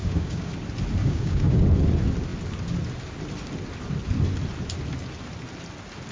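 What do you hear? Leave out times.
Rain-and-thunder ambience.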